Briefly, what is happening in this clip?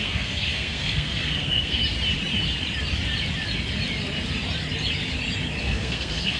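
A dense chorus of many birds chirping at once, continuous throughout, over a low rumble of wind on the microphone.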